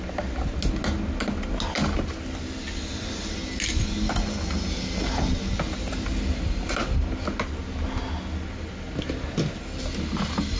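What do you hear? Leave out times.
Plastic housing of a Tefal steam iron being handled and pried off its soleplate: irregular clicks, knocks and rattles of hard plastic, with a steady low hum underneath.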